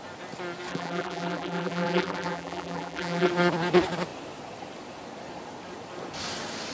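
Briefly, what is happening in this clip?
Yellowjacket wasps buzzing in flight close by.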